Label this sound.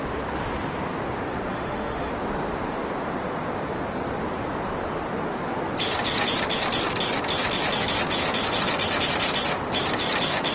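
fly reel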